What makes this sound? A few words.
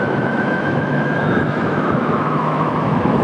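siren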